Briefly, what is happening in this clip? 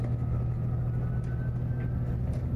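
Volvo B7TL double-decker bus heard from inside the passenger saloon: the six-cylinder diesel drones steadily under a transmission whine that rises in pitch.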